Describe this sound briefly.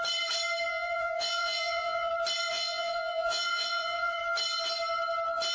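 Temple bell rung over and over at an even pace during the aarti, its ring holding one steady pitch.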